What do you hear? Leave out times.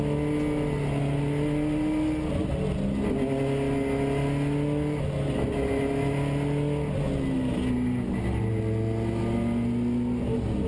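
Toyota AE86 Corolla race car's engine heard from inside the cockpit under racing load.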